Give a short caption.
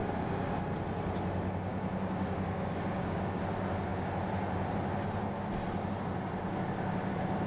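Hino PA-KR234J1 route bus driving, heard from inside the cabin: a steady diesel engine drone with road noise, its pitch rising and falling a little as the bus moves, with a few faint clicks.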